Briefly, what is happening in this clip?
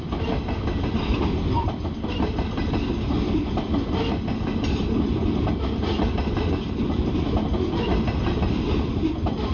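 Freight train's covered hopper cars rolling past close by: a steady rumble of steel wheels on rail, with scattered clicks and clacks as the wheels cross rail joints.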